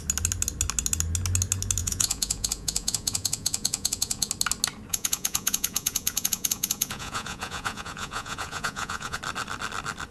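Scroll wheel of a G-Wolves Hati S gaming mouse being rolled, its notched steps clicking in a quick, even run of faint ticks, many to the second, with a short pause near the end.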